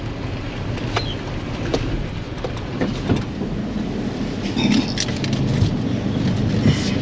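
Engine and road noise heard inside the cab of a Toyota pickup moving slowly with a trailer in tow. Scattered light clicks and knocks sound over it.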